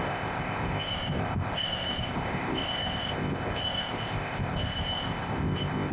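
Telehandler warning beeper giving five or six short high beeps, about one a second, starting about half a second in and stopping near the end, over the steady running of the machine's diesel engine.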